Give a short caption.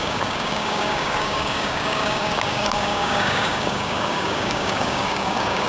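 Garden-railway model diesel locomotive hauling log wagons along the track.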